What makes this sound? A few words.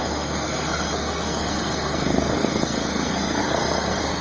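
airplane engine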